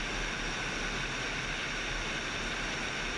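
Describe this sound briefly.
Steady in-flight noise of air rushing past a motorglider's wing-mounted camera, an even hiss with steady high whining tones that do not change.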